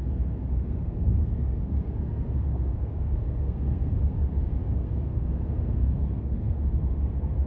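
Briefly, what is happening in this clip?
Steady low rumble of a car driving at road speed, heard from inside the cabin: engine and tyre noise on the road.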